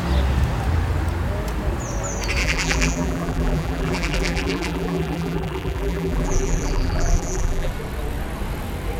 Groenewegje, Den Haag, Netherlands - Magpies building a nest.
Recording made form my window during the lockdown.
Two magpies are busy building a nest on tree just in front of my house.
During the pandemic seems that birds sing even louder.
The suspension of human activities cause sonic peculiarities in urban soundscape; the relationship between bio-phony and anthropo-phony seems more balanced.
Zuid-Holland, Nederland, 23 January 2021